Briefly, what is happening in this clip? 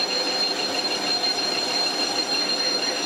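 Metal lathe turning cast-iron pipe pieces: the machine runs steadily while the cutting tool squeals with high held tones over the noise of the cut.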